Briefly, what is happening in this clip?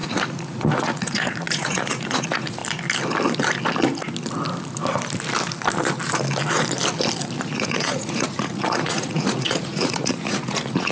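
Close-miked wet eating sounds of food dripping with cheese sauce.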